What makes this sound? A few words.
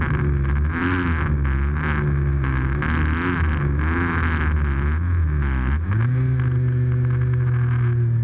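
snowmobile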